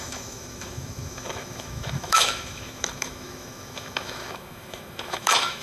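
Softball bat striking a tossed softball twice, about three seconds apart: two sharp cracks, each with a brief ring.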